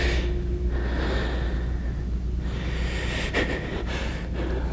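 A person's slow, breathy exhalations, three of them, each swelling and fading like a sigh, with a sharp click about three and a half seconds in, over a low hum.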